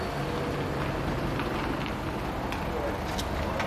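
Steady outdoor traffic noise with a few light clicks, and a single thump near the end as the car's rear door and the loaded tree are handled.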